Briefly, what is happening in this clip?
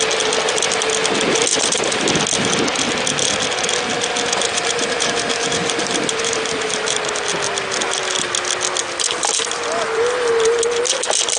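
Xplorer Ambassador electric scooter riding along.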